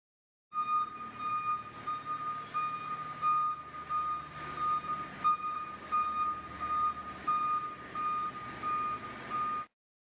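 A fire engine's reverse alarm beeping about twice a second over the truck's running diesel engine as it backs into the station bay. It starts about half a second in.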